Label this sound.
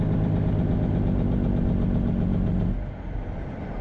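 truck engine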